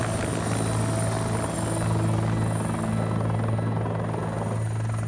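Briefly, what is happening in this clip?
Bell 212 twin-turbine helicopter running close by, a steady low rotor drone with a thin, steady high turbine whine over it.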